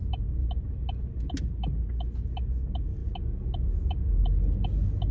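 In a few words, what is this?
car interior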